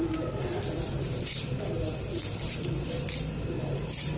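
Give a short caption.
Moringa leaves being stripped by hand from their thin stems: sharp little snaps and leaf rustles at irregular intervals.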